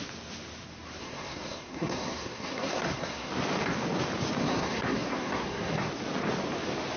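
Clothing and bedding rustling as two people move about on a bed, with several short sharp sounds roughly a second apart through the middle.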